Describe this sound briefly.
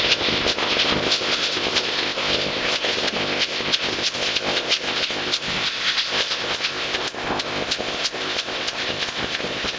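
Heavy downpour close to the microphone: a dense, steady hiss with a constant spatter of small drop impacts.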